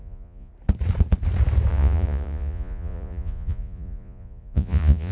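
Daylight fireworks shells bursting in the air: a quick cluster of sharp bangs about a second in and another near the end, each trailing off into a long low echo.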